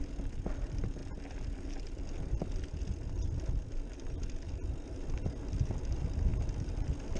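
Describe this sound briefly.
Trek Marlin 5 mountain bike rolling fast down a dirt trail: a continuous low rumble of tyres on dirt and wind over the microphone, with frequent short rattles and knocks from the bike over bumps.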